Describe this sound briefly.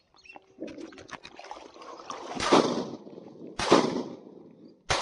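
Shotgun fired with 3.5-inch magnum shells while standing in shallow swamp water, mixed with heavy splashing and sloshing as the recoil knocks the shooter off his feet into the water.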